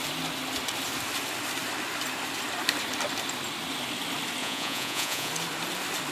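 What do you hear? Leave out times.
Steady rushing of a small woodland creek flowing over rocks, with a few faint scattered clicks.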